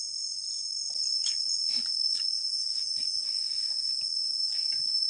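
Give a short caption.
Steady, high-pitched chorus of insects, crickets by its kind, with occasional soft clicks and knocks.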